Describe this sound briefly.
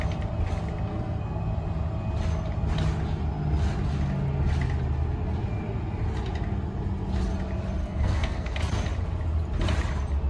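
Interior ride noise of a New Flyer Xcelsior XD40 city bus under way: the Cummins ISL9 diesel and road noise make a steady low drone, with frequent clicks, rattles and creaks from the cabin fittings.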